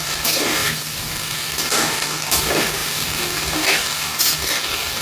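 Chopped okra frying in oil in a kadhai, a steady sizzle, as a flat metal spatula scrapes and turns it over against the pan about once a second.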